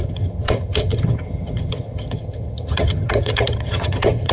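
Light clicks and taps as a new 14 mm edge guard is pressed and worked onto the rim of a pickleball paddle for a test fit: a couple about a second in, then a quicker cluster near the end.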